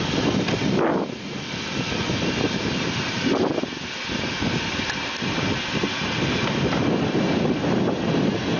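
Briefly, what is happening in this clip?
Isle of Man Railway No. 4, a Beyer Peacock 2-4-0 tank engine, pulling away from the platform: a steady hiss of escaping steam.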